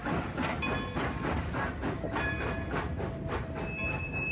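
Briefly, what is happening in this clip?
Coal-fired steam locomotive No. 192 (a Baldwin 2-8-2) working under load.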